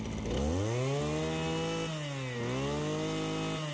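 Mitsubishi TL33 brush cutter's small two-stroke engine revved up from idle twice. The pitch climbs and holds high, dips briefly about two and a half seconds in, climbs again, then falls back toward idle near the end.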